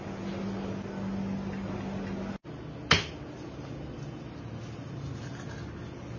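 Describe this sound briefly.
Metal utensils clink now and then in a few short, sharp strikes over a steady low hum.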